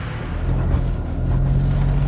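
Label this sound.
diesel engine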